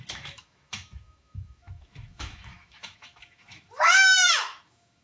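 A young child's single high-pitched squeal, under a second long, rising then falling in pitch, about four seconds in. Before it come scattered soft knocks and taps.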